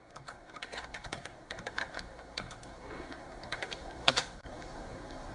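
Typing on a computer keyboard: a quick, uneven run of key clicks, ending with one louder keystroke about four seconds in. After that there is a steady low background hum.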